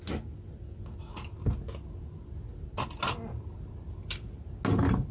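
Small metal parts of an old spring scale clicking and tapping as they are handled and set down on a workbench, with a sharper knock about four and a half seconds in.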